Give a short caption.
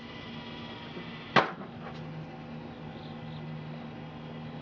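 Pit bull terrier barking.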